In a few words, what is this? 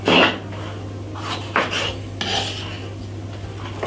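knife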